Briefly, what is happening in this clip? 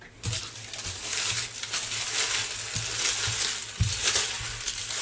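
Plastic-foil wrappers of Panini Prism baseball card packs being torn open and crinkled by hand, an irregular crackling, with cards shuffled and handled. A few soft thumps come in the later part.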